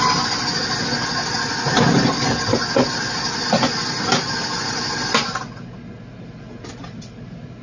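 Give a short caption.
Electric food processor motor running with its shredding disc as zucchini is pushed down the feed tube, with sharp knocks and clatters of the pieces hitting the spinning disc.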